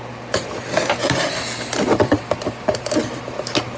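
Plastic toy packaging being handled while fingers pick at the clear tape holding the figure in: scattered sharp clicks and light crinkling of the plastic.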